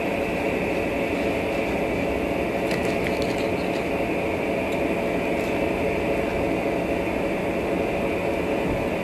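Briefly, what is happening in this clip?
Steady machine drone, a constant hum with a higher steady whine above it.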